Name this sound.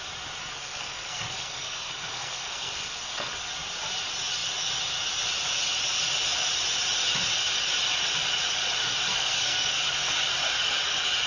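steam locomotive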